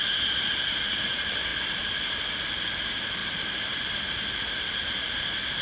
華龍巷, 五城村Nantou County - Cicada sounds
In the woods, Cicada sounds
Zoom H2n MS+XY